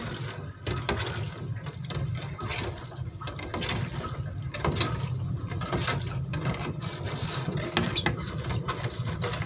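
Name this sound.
deep frying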